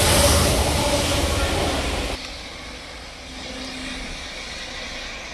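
Diesel train passing close by, most likely the pair of Class 66 diesel locomotives hauling a rail head treatment train: loud engine and rolling noise that peaks about half a second in, then drops off abruptly about two and a half seconds in and leaves a quieter steady rumble.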